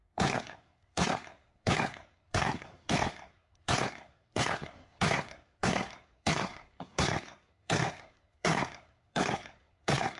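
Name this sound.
rifle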